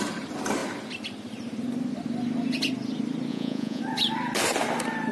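A single sharp rifle shot about three-quarters of the way through, over faint bird chirps and a low steady hum.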